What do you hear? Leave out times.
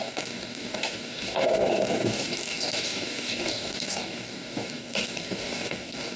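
Small scattered clicks and rustles of fingers handling Cat5e twisted-pair wires and pressing them into the plastic slots of an RJ-45 keystone jack.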